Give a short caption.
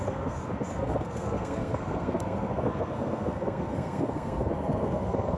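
Wind buffeting the microphone: a steady, low rumbling roar with no distinct tone or rhythm.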